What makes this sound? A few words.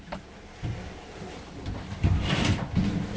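knocks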